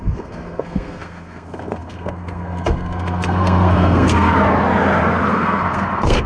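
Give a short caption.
Car door latch clicking open, a few small clicks and knocks.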